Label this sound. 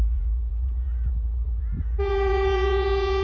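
train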